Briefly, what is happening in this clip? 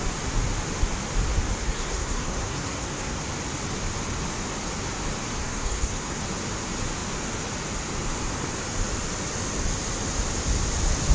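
Water spilling over a small intake dam's concrete weir and cascading down a concrete chute into a narrow channel: a steady, even rushing hiss.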